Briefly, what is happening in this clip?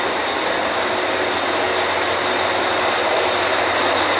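Steady, loud din of drilling-rig machinery running.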